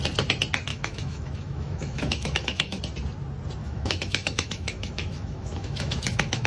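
Rapid, light tapping in about four short bursts, over a low steady hum.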